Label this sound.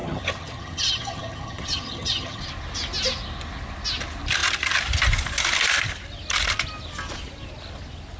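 wooden sticks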